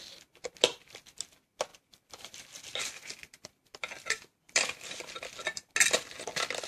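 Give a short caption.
Handling noise: bubble wrap crinkling and a plastic multimeter case rattling in irregular spurts as a 9 V battery is fitted into its battery compartment.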